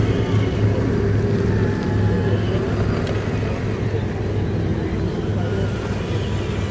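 Electric motors and geartrains of scale RC crawler trucks whirring as they climb a loose dirt slope, over a steady low hum.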